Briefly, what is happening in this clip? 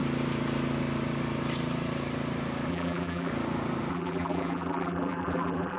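An engine runs steadily at a constant speed throughout.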